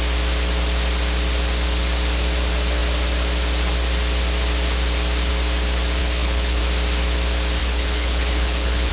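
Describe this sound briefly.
Steady electrical mains hum picked up by the nest-box camera's audio: a constant low drone with a few fixed higher tones over an even hiss.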